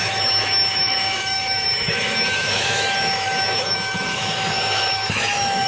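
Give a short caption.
Saker 3-in-1 cordless mini vacuum cleaner running: a steady high whine over rushing air, its pitch wavering slightly now and then as the nozzle is worked over a rubber car floor mat.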